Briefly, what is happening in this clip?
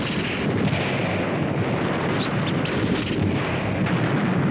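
Battle sound: a steady barrage of shell explosions and gunfire, dense and unbroken, with a few falling whistles.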